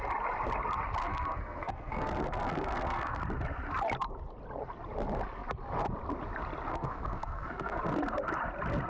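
Water heard underwater: a muffled, continuous rushing and gurgling, broken by scattered sharp clicks and knocks.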